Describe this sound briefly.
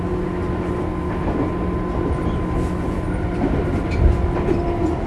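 Inside a Tobu 10030-series commuter train as it slows: the field-chopper-controlled traction motors whine in several tones that fall steadily in pitch, over the rumble of the wheels on the rails.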